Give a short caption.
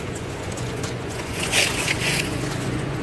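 Outdoor ambience.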